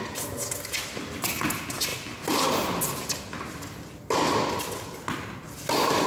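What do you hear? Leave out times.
Tennis rally on an indoor court.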